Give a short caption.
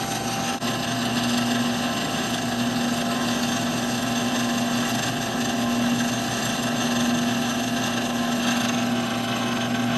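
Milling machine spindle running a quarter-inch end mill through the back face of an aluminium GT22 turbo compressor wheel, cutting its superback down to height. A steady machining hum with cutting noise over it, and a low tone that swells and fades in a slow, regular rhythm.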